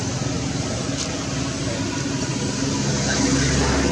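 An engine running steadily with a low hum, its lowest notes growing a little louder about three and a half seconds in.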